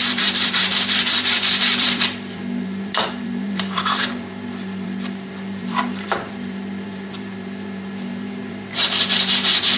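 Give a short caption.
Steel card scraper's long edge rubbed rapidly back and forth on a 600–800 grit sharpening stone, held square against a wooden block, to polish the edge.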